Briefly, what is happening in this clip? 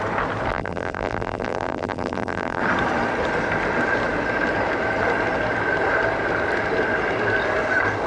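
LGB G-scale model train running along garden-railway track: a steady whine from the electric motor, with scattered sharp clicks as the wheels pass rail joints and points.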